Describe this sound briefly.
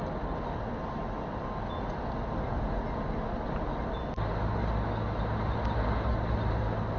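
Road and engine noise of a car driving along a winding highway, heard from inside the car.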